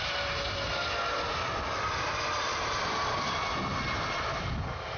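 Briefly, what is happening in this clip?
Airbus A340-600's four Rolls-Royce Trent 500 turbofans at take-off thrust during the take-off roll: a steady high whine over a deep rumble.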